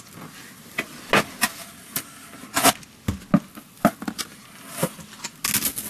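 Cardboard speaker box being opened by hand: scattered clicks, taps and scrapes as the flaps and a cardboard sheet inside are moved, with a short run of rustling about five and a half seconds in.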